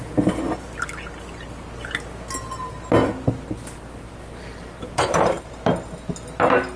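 Coffee dripping from a flannel filter into a glass server, then a series of short knocks and clinks of glass and metal as the filter is lifted off its wire stand and the glass server is slid out. The loudest knock comes a little under three and a half seconds in, with a quick cluster of clinks around six to seven seconds.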